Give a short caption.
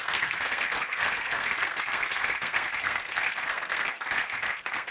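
Audience applauding: many people clapping at once, loud and steady throughout.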